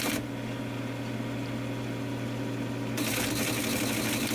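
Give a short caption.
Teletype Model 33 ASR teleprinter with its motor running steadily, typing and printing in scattered clusters of clicks.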